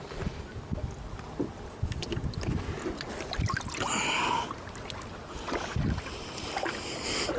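Water sloshing and splashing in a bass boat's livewell as a largemouth bass is grabbed and lifted out, with scattered knocks and thumps against the boat. The loudest splash comes about four seconds in.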